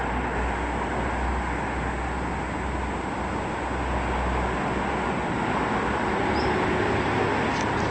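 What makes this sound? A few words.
city ambience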